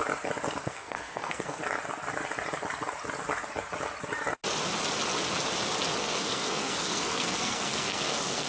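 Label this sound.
rain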